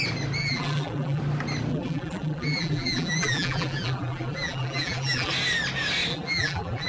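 A flock of jungle babblers squabbling: many short, harsh, down-slurred calls overlapping, getting busier past the middle. A steady low hum runs underneath.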